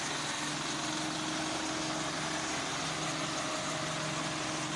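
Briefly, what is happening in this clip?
Single-cylinder diesel engine running steadily, driving a grass chopper that spins with nothing being fed in. The engine keeps an even, regular throb.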